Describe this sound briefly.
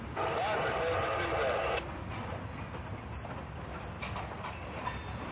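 Freight cars rolling across a steel truss bridge, a steady low rumble.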